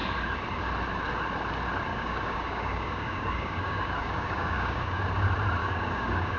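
Room tone: a steady low hum with a faint hiss, with no distinct event.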